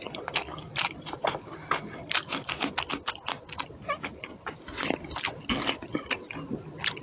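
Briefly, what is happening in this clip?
Close-miked eating sounds: wet chewing and lip smacking of chicken curry and rice eaten by hand, with many short sharp clicks at an irregular pace, and fingers squishing curry into the rice on the plate.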